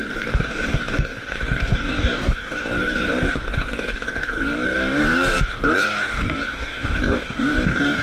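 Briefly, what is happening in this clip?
GasGas enduro motorcycle engine revving up and down in short bursts at low speed, with frequent knocks and clatter as the bike works over rough ground and wooden planks.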